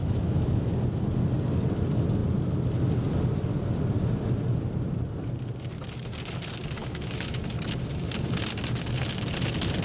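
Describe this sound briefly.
Steady engine and road rumble heard inside a moving car's cabin, with scattered raindrops ticking on the windshield.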